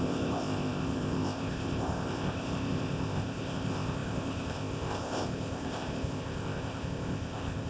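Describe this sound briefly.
City bus driving, heard from inside near the driver: its engine running with a low note that rises and falls a few times, over a steady rush of road and cabin noise.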